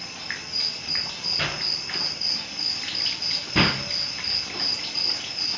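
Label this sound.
cricket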